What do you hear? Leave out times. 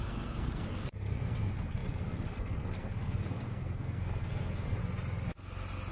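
Steady low rumble of a motor vehicle running.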